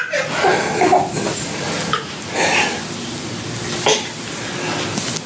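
An infant's brief babbles and grunts, mixed with rustling and a few soft bumps as she crawls over a plush pet bed on carpet.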